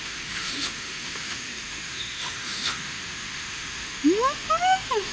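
Egg-battered beef slices (yukjeon) sizzling as they fry in a pan on a camp gas stove, a steady hiss with a few light clicks. About three and a half seconds in, a few short squeaky sounds glide up and down.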